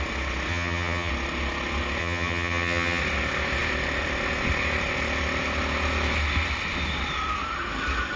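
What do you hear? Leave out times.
Rental kart's Honda four-stroke engine under way.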